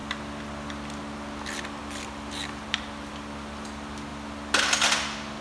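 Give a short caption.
Hand tools working on top of a removed car engine.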